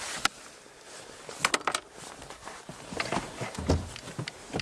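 Handling noises in a car's cabin: scattered sharp clicks and knocks with rustling as a gloved hand works around the steering column and ignition, and a dull thump about four seconds in. The engine is not running.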